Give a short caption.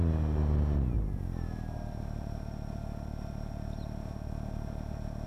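Quadcopter's electric motors and propellers spinning down after landing.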